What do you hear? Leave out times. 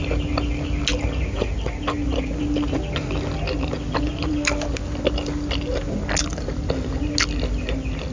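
Close-miked chewing of pork adobo and rice eaten by hand, with many sharp wet clicks scattered throughout.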